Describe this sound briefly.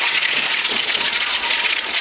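Batter-coated chicken lollipops deep-frying in hot oil: a steady, dense sizzle and crackle.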